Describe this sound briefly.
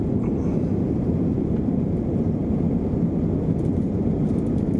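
Cabin noise inside an Airbus A320 on the runway: a steady low rumble of the jet engines and the airframe rolling, with no change in level.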